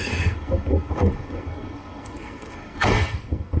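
Paintless dent repair glue puller being tightened on a car hood, with faint clicks, then one sharp pop about three seconds in as the hood's sheet metal springs under the pull and part of the dent comes out.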